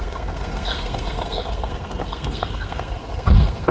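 Two knocks of a wooden spatula against a steel cooking pot: a heavy thump about three and a half seconds in, then a lighter knock just after. Under them is a quiet, steady background hiss.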